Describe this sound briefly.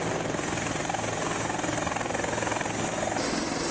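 Turbine helicopter approaching and settling onto an offshore rig's helideck, rotor and engine running loud and steady, with a high turbine whine throughout.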